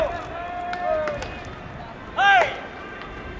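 Baseball players' long, drawn-out shouted calls during infield fielding practice, with one loud rising-and-falling shout about two and a half seconds in. Scattered sharp knocks of the ball are heard between the calls.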